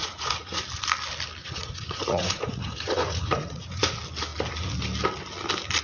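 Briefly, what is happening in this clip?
Plastic courier bag crinkling and crackling as it is cut and pulled open by hand.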